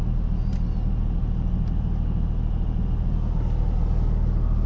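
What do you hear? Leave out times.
Jaguar XF 3.0-litre twin-turbo V6 diesel idling steadily just after a cold start, warming up so the oil can circulate, heard from inside the cabin.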